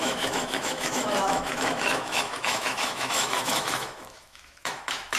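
A hand scraper rasping over a rough cement-rendered wall, scratching off lumps of excess cement in quick continuous strokes. The scraping stops about three and a half seconds in, and a few sharp taps follow near the end.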